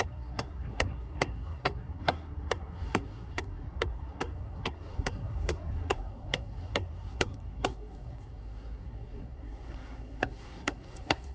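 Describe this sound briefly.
A stake being hammered into the ground to anchor a beaver trap.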